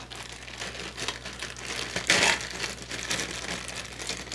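Clear plastic bag crinkling and rustling as hands pull an action figure out of it, with a louder crinkle about halfway through.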